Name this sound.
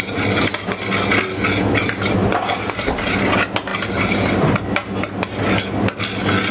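stirring spoon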